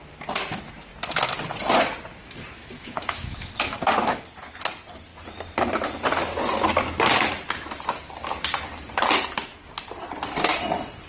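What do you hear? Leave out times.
Dogs playing rough together: short barks and yelps at irregular intervals, with scuffling and clatter in between.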